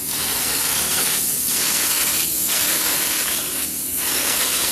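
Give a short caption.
Compressed-air hopper spray gun spraying textured paint onto a wall.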